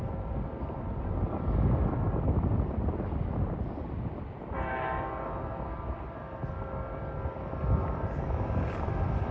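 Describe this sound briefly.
Amtrak locomotive air horn sounding several separate blasts as the train approaches.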